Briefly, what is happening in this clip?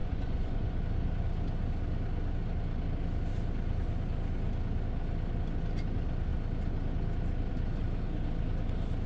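Interior sound of a Volvo 8900LE city bus under way: the diesel engine drones steadily under road and tyre noise.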